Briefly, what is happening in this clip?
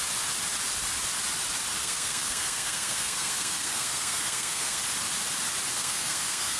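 Steady rushing of a waterfall, an even wash of falling water.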